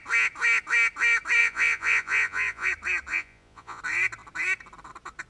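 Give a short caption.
Double-reed duck call (Fearless Calls Marsh Boss) blown in strings of loud duck quacks.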